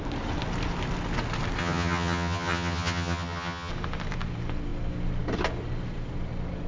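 Car engine running with a steady low hum under a dense crackle, and one sharp click a little before five and a half seconds in.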